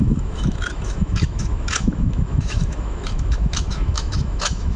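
Scissors cutting along the edge of a folded sheet of paper, trimming off a thin strip: a string of short, crisp snips at an uneven pace, over a low rumble of the paper being handled.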